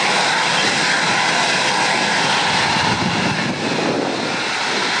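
Saab JAS 39 Gripen jet engine running at low power while the fighter taxis away on the road. A steady whine sits over a rushing hiss, and it turns a little quieter about three seconds in.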